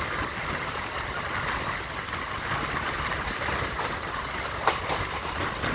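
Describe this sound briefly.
Running noise of an electric MEMU passenger train, heard from the side of a coach: a steady rush of wheels on rails and air.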